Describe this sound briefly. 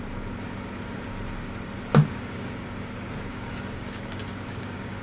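Trading cards and a rigid plastic toploader being handled: faint small clicks and slides.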